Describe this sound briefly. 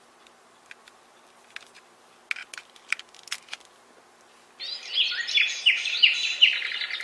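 A few small plastic clicks from handling the USB cable and plug.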